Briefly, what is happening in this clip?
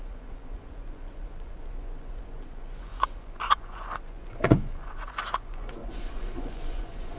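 Cabin sound of a 2014 Jeep Cherokee Trailhawk moving off slowly: a steady low engine and road hum.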